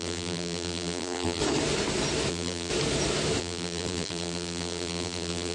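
Two short wet slurping mouth noises about a second in, as a piece of cooked squid is licked and sucked at to taste it. A faint steady background carries soft high ticks a few times a second, and there is a single sharp click a little past four seconds.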